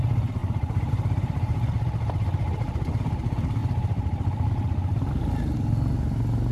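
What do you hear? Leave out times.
A motor vehicle's engine running steadily under way.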